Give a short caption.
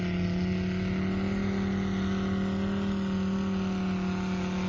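Three-engine garden pulling tractor running flat out under load as it drags a weight sled.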